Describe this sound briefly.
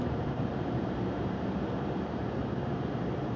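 Steady outdoor background noise, a low rumble with hiss at an even level, with a few faint small ticks.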